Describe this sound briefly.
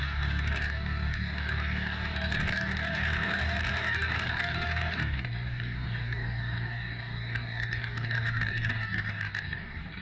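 Motorcycle engine running under way on a winding mountain road, with wind rush on the microphone, its pitch rising and stepping with throttle and gear changes.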